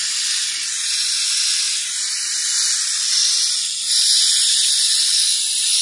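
Garden hose spray nozzle on its shower setting, water hissing steadily as it sprays onto potted succulents. The hiss gets a little louder about four seconds in.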